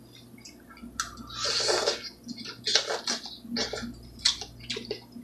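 A man eating instant noodles from a paper cup with a fork: soft slurping and chewing, with a few small sharp clicks.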